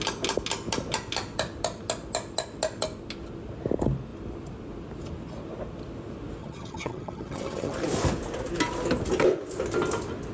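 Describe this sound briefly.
Hand tools working under a car to take off the oil pan.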